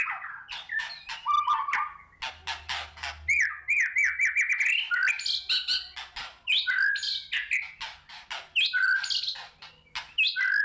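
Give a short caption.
White-rumped shama singing loudly and almost without pause.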